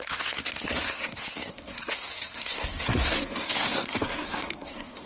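Packing tissue paper rustling and crinkling as a sneaker is handled and lifted from its wrapping, with one dull thump about three seconds in.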